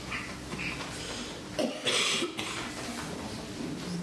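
A person coughs once, about two seconds in, over a steady low hum in the hall, with a few small brief sounds before it.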